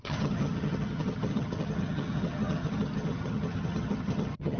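Kawasaki H2 750 two-stroke triple motorcycle engine running steadily, with a split-second break near the end.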